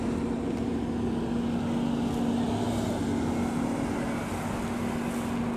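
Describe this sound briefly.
Road traffic at an intersection.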